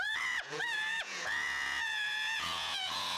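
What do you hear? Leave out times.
A high-pitched voice screaming in several long cries with short breaks between them.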